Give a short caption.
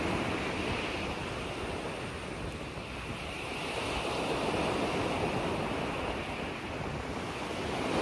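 Choppy lake waves washing in.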